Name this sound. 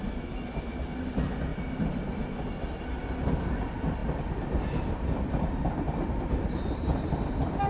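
train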